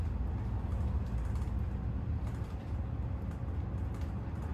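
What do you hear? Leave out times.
Cabin noise of a moving route bus: a steady low engine and road rumble, with an engine tone that falls and rises again as the bus slows and picks up speed.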